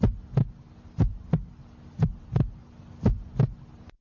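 A heartbeat sound: four low double thumps, about one pair a second, over a faint steady hum.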